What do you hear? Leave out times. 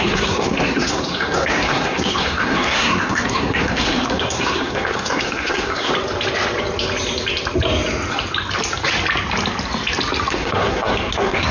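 Used engine oil trickling and splashing into a drain pan from the loosened oil filter of a 3.8-litre V6, with scattered small clicks and knocks as the filter is handled and spun off.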